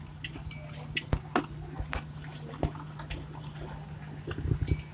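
Scattered light clicks and taps of hand tools and metal parts being handled at a scooter engine, a few in the first three seconds and a quick cluster near the end, over a steady low hum.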